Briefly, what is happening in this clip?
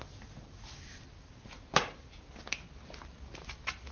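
Sharp clicks scattered throughout.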